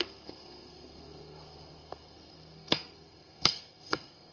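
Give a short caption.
Kitchen knife dicing cucumber on a cutting board: about ten sharp, irregularly spaced knocks of the blade striking the board.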